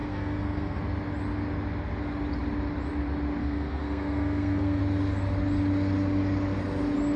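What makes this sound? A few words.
outboard motor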